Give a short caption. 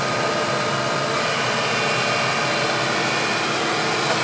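Hitachi Zaxis tracked excavator running steadily as it works its arm at the dam wall.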